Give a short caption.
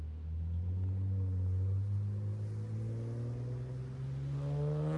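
A motor vehicle's engine accelerating close by.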